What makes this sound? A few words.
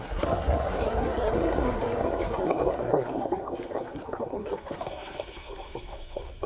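water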